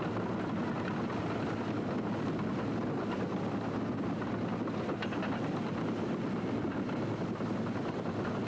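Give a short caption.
Steady diesel engine noise from a tracked launching tractor driving a lifeboat carriage into the sea, mixed with surf and water washing around its tracks.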